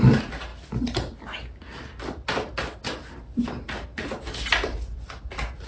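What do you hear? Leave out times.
A deck of tarot cards being shuffled by hand: a long run of soft, irregular card clicks and riffles.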